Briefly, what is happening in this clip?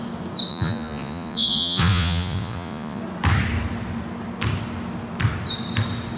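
Basketball bouncing on a hardwood gym floor in live one-on-one play: irregular thuds with short, high-pitched sneaker squeaks in between, echoing in the hall.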